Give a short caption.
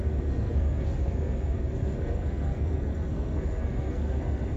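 Airliner engine and airflow noise heard inside the passenger cabin during the landing approach: a loud, steady, deep rumble with a hiss above it.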